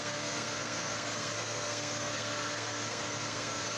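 Police water cannon truck spraying a full jet at full load, 16 bar: a steady rush of water with the engine and pump humming underneath.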